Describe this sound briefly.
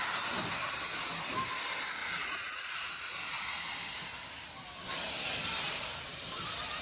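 R-class Hudson steam locomotive venting steam close by.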